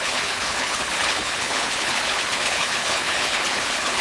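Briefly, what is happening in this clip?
Rain falling steadily on a corrugated tin roof, a dense even patter with no letup.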